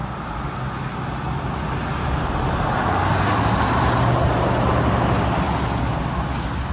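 A road vehicle driving past: its tyre and engine noise swells to a peak about halfway through, then fades away.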